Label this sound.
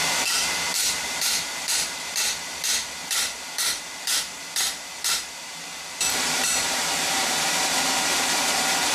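forge hammering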